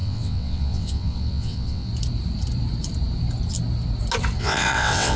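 Low steady background hum with a few faint clicks, and a short scraping rustle about four and a half seconds in as a plastic wiring plug is worked by hand.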